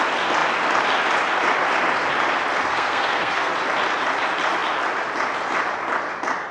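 Audience applause welcoming the performers, steady clapping from many hands that fades away near the end.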